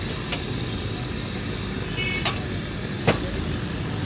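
Jalebi frying in a wide iron karahi of hot oil, sizzling steadily as batter is piped in, over a steady low rumble. A few sharp clicks come through, one near the end.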